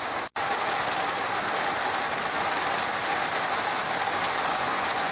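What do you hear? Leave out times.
Heavy rain falling steadily, a dense patter of drops.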